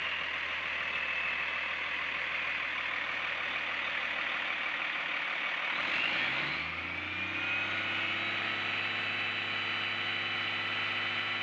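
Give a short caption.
Boom truck's Caterpillar diesel engine running steadily while the hydraulic crane boom is raised.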